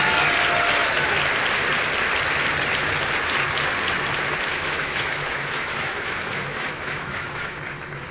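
Applause with some cheering, loudest at the start and fading out steadily over several seconds, over a low steady hum.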